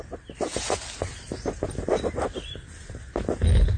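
A run of short turkey clucks, several a second. A loud low rumble comes in near the end.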